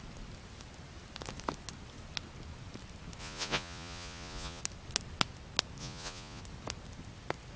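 Campfire crackling: irregular sharp pops and snaps, a dozen or more over a few seconds, some much louder than the rest.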